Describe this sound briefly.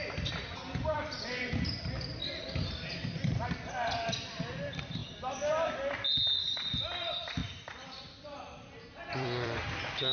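Basketball game on a hardwood court: a basketball bouncing, several short high squeaks, and voices of players and onlookers calling out in a large gym.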